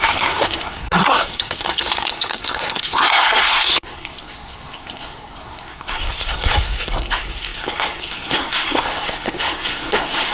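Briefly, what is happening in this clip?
Muddy shallow water splashing and sloshing as someone wades through it, in irregular bursts.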